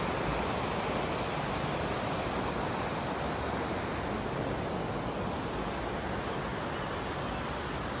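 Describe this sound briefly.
Shallow river rushing over rocks and rapids.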